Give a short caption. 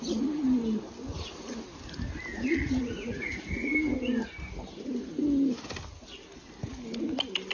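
A flock of domestic pigeons (Baku and Iranian breeds) cooing again and again, with higher bird chirps over them.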